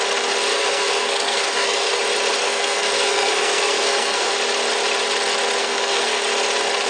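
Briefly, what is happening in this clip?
A Sherline benchtop milling machine's spindle motor spins up with a steady whine while a twist drill bores into an aluminium block.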